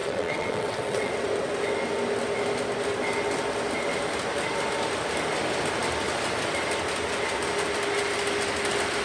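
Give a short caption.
O-gauge model diesel train running on three-rail track: a steady motor whine over the rumble and clatter of the hopper cars' wheels, fading gradually as the train moves away. A regular high-pitched beeping repeats throughout.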